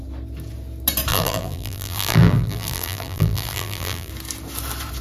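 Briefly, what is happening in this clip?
Kitchen handling sounds.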